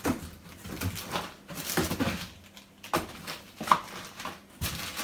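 Intermittent rustling and soft knocks as plastic-wrapped craft supplies are handled and set down on a wooden table.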